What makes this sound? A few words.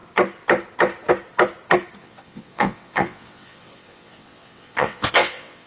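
wood chopping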